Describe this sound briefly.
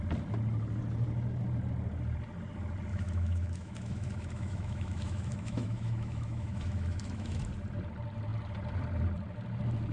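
Wind buffeting the microphone over a small outboard motor idling.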